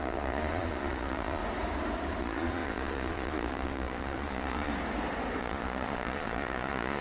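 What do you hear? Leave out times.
Boeing 747-400's four turbofan engines spooling up to takeoff thrust.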